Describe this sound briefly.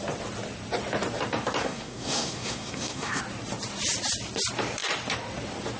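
Pencil strokes scratching on paper, irregular and short, with scattered light taps and clicks.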